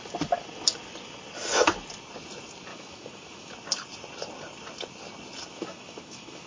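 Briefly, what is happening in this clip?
People eating at a table: faint chewing with scattered small clicks of cutlery on plates.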